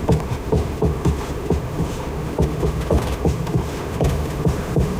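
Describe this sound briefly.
Marker writing on a whiteboard.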